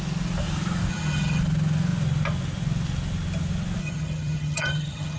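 Steady low hum, with a faint click about two and a half seconds in and a sharper click near five seconds as a new brake pad is pushed into a disc-brake caliper bracket.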